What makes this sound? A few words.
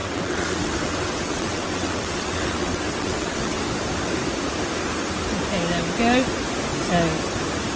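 bird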